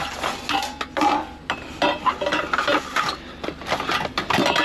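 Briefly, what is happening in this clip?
Sheet-metal fluorescent light fittings being shifted around in a scrap pile, clattering and clanking in a run of irregular knocks and rattles.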